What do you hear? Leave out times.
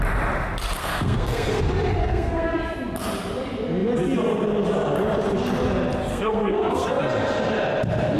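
Table tennis rally: the ball clicking off bats and table in quick succession, over indistinct voices.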